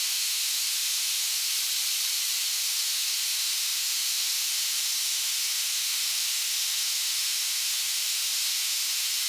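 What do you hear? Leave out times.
Steady, even hiss of the Airbus A320 flight deck in descent: airflow and air-conditioning noise, mostly high with almost no low rumble.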